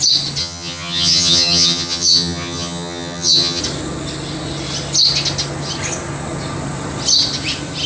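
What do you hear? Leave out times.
Red-rumped swallows chirping.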